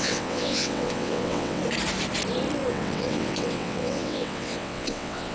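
A dove cooing repeatedly, with low arching calls, while hand tools handle a steel brake master cylinder: a few short scrapes, then two sharp clicks about three and a half and five seconds in as needle-nose pliers work at the cylinder.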